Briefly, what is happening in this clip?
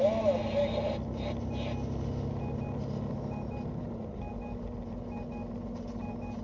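Semi-truck cab at highway speed: the diesel engine drones steadily under road noise, its pitch shifting slightly.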